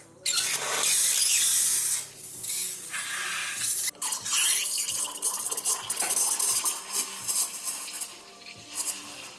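Rancilio espresso machine's steam wand frothing milk in a pitcher. A loud hiss starts suddenly about half a second in and is loudest for the first couple of seconds. It then goes on unevenly, rising and falling as the milk is stretched, breaks off for an instant about four seconds in, and eases near the end.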